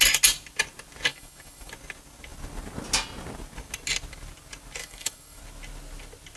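Small metal parts clicking and clinking as the actuator's mounting clamps and nuts are fitted by hand onto the valve neck. A quick cluster of sharp clicks comes at the start, a brief scrape about two and a half seconds in, and scattered light ticks after that.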